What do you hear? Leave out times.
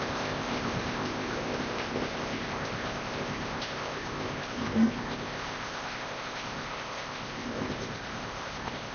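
Steady rain falling in a thunderstorm, with thunder rumbling low several times.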